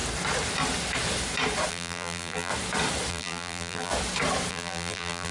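Garlic and ginger sizzling in oil in a frying pan, with a utensil knocking and scraping against the pan as they are stirred: a steady hiss broken by irregular sharp clicks about once or twice a second.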